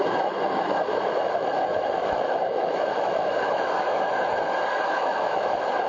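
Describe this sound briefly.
Pressure-washer nozzles jetting water underwater, recorded from beneath the surface: a loud, steady rushing hiss with a high whine held throughout.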